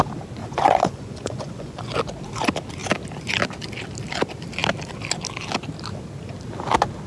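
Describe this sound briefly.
An English Setter crunching and chewing a raw carrot: irregular crisp crunches with quieter gnawing between.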